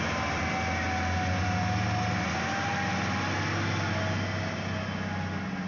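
Heavily loaded diesel truck towing a trailer, its engine labouring at full throttle as it crawls up a steep grade past the listener. It is loud and steady, then fades gradually over the last couple of seconds as the truck moves on.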